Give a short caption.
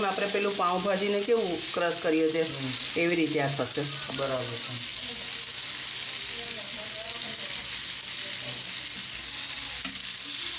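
Chopped cabbage, capsicum, tomato and onion sizzling in butter and oil in a non-stick frying pan while being stirred, with a steady frying hiss.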